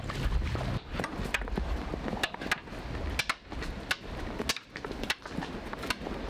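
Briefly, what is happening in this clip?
Donkey's hooves clopping and scuffing on a stony dirt track at a walk: a run of irregular sharp knocks over a gritty rustle.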